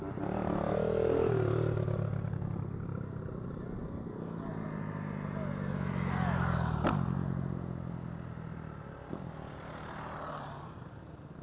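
Small dirt-bike engines riding past one after another, the sound swelling as each bike comes close and fading as it goes by, with a sharp click about seven seconds in.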